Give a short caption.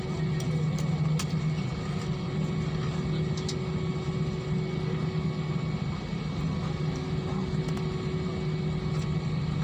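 Cabin noise inside an Airbus A320-family airliner during its landing roll on the runway: a steady low hum from the engines and the rolling aircraft, with a few faint clicks.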